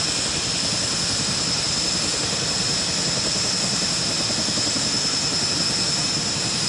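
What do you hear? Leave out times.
Aircraft turbine engine running steadily: a constant high-pitched whine over an even rushing noise, neither rising nor falling.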